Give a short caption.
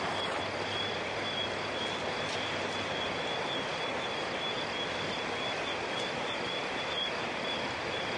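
Steady night-time chorus of insects with one continuous, high, regularly pulsing trill, over a faint crackle of a wood campfire.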